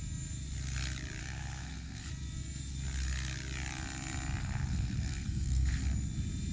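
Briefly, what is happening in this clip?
Mikado Logo 690 electric RC helicopter flying aerobatics: the rotor blades give repeated swooshes while the whine sweeps up and down in pitch with the manoeuvres, over a heavy low rumble.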